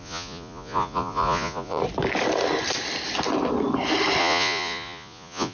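Paper towel crinkling and rustling in a gloved hand, with a quick run of sharp clicks and knocks about a second in, a longer rustle that swells and fades in the middle, and a couple more clicks near the end.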